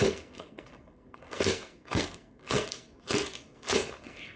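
Knife slicing diagonally through a bundle of green onion stalks onto a plastic cutting board: six sharp cuts, one just after the start, then after a pause of about a second five more at roughly two a second.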